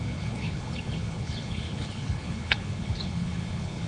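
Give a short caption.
A baby chick peeping in many short, high chirps over a steady low outdoor rumble.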